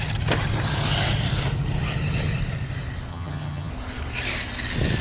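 Arrma Kraton 6S RC monster truck driving over dirt jumps: its brushless motor and drivetrain revving and whining, with a sharp thump a little under half a second in as it lands. The sound cuts off abruptly near the end.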